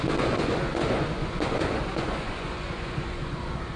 內湖區湖濱里, Taipei City - Festivals
Traditional Festivals, The sound of firecrackers, Traffic Sound
Please turn up the volume a little. Binaural recordings, Sony PCM D100+ Soundman OKM II
Taipei City, Taiwan, 12 April 2014